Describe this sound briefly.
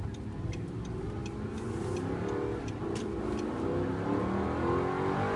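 Audi R8's 4.2-litre V8 accelerating hard, heard from inside the cabin: the engine note climbs in pitch several times, dipping between each climb as it changes up a gear.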